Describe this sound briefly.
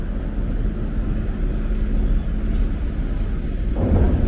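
Steady low rumble with a constant hum from the docked car ferry's running machinery.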